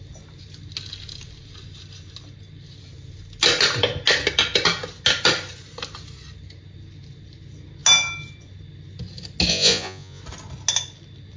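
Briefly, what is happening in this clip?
Kitchenware knocks and clinks: ground hazelnuts being scraped and tapped out of a food-processor bowl into a glass mixing bowl.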